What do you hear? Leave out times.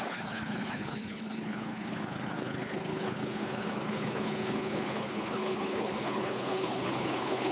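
Motorcycle engine running steadily amid passing road traffic on a highway.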